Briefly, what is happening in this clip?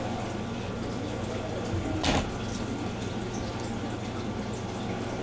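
Room tone with a steady low hum and faint voices in the background.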